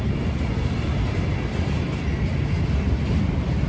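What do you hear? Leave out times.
Long freight train of covered sliding-wall wagons rolling past: a steady rumble of wheels on rail.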